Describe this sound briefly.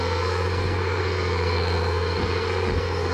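HSM 904 forestry skidder's 150 hp 6.7-litre diesel engine running under working load.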